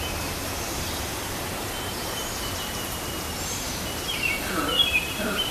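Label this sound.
bird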